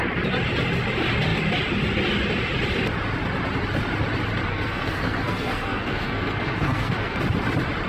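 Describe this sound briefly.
Truck diesel engine idling steadily under a constant rush of noise.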